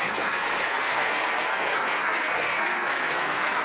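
Audience applauding, breaking out abruptly just after the start and then holding steady.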